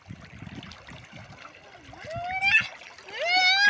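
River water splashing around bathers, then a child's high-pitched squeals rising in pitch in the last second and a half.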